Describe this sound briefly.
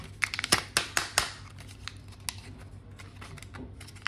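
Packaging being handled.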